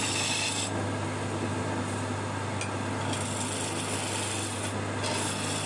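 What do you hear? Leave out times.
Electric wood lathe running with a steady motor hum while a hand-held turning chisel cuts into the spinning wooden blank, roughing it from square to round. The cutting is a continuous rough scraping and shaving sound that swells and eases as the tool is pressed in and moved along.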